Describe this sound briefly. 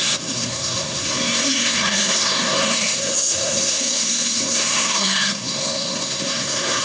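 Bandsaw running, its blade cutting a notched, curved profile in a square blank ripped from a 2x4. The cutting noise changes several times as one cut ends and the next begins, over a steady motor hum.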